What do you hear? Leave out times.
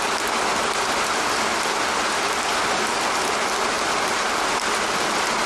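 Steady water noise with faint scattered ticks.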